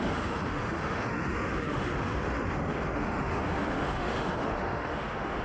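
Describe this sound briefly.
Small waves breaking and washing up a sandy beach.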